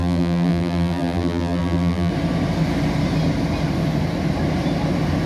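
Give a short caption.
Diesel engine of a JCB 3DX backhoe loader running steadily under load while the backhoe digs and loads soil.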